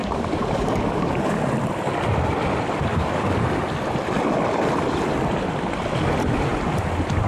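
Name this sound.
waves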